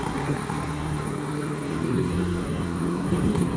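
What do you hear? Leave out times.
Honda Dio scooter engine running as the scooter moves off and rides along.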